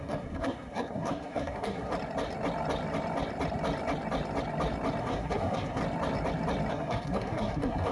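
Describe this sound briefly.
Steam ploughing engine running steadily, its exhaust and motion making a rapid, even beat that goes on without a break.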